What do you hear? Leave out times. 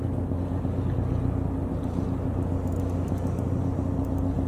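Steady low hum of an engine running at idle.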